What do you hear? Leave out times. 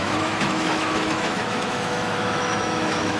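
A scrap-metal shredder tearing up car bodies. Sheet metal is crunching and grinding continuously, with screeching and squealing metal and scattered sharp cracks, over the steady running of the machine.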